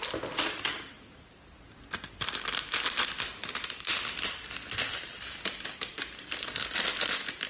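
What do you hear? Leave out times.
Small zip-lock plastic bag of foam beads crinkling and crackling as it is handled and opened, in three bursts with short pauses.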